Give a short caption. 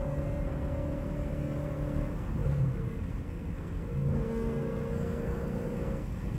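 2017 Ford Mustang GT's 5.0-litre V8, breathing through catless long-tube headers and an X-pipe, heard from inside the cabin as it accelerates hard through the gears of its manual gearbox.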